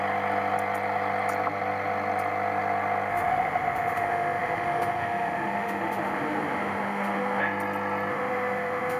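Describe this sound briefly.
Steady hum and hiss of an aquarium's running filter and air pump, heard through a camera submerged in the fish tank, so the sound is muffled and constant.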